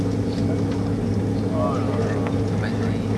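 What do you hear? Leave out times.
Steady low drone of an Airbus A330-200 heard from inside the cabin while it taxis on the ground after landing, its engines running at low power: a constant low hum with a steady tone above it.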